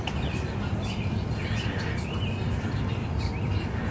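Outdoor ambience: a steady low rumble with a few short bird chirps scattered through it.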